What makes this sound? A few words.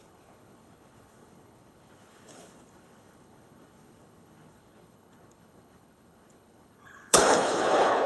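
pistol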